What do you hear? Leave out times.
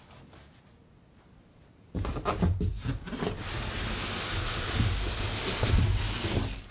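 Styrofoam packing inserts being lifted out of a large cardboard box, the foam scraping and squeaking against the cardboard.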